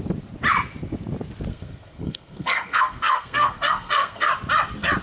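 Border Terrier barking at cattle: one sharp bark about half a second in, then a rapid run of a dozen or so high barks, about four a second, from about two and a half seconds in.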